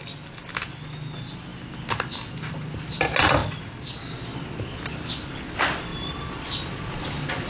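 Scattered knocks and cracks as a roasted pig's head is chopped with a cleaver and pried apart by hand, the loudest crack about three and a half seconds in.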